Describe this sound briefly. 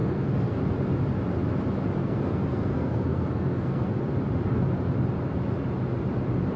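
Car cruising at Autobahn speed: steady road and wind noise with a low, even hum underneath.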